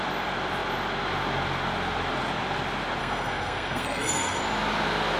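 Steady mechanical drone: an even hiss with a low hum, as from machinery or an engine running in a large warehouse.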